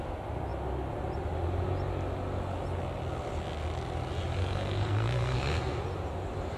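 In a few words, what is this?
engine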